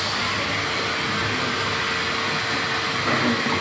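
Canister vacuum cleaner running steadily: a constant motor hum with a rushing air hiss.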